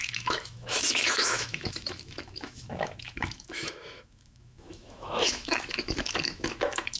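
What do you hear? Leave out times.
Close-miked eating sounds: a whole block of Spam coated in nacho cheese sauce bitten into and chewed wetly.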